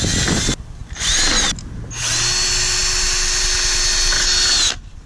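Ryobi cordless drill with a 5/32 bit drilling into a plastic milk crate: two short runs, the second spinning up and down, then a long steady run of about three seconds with a high whine that stops abruptly.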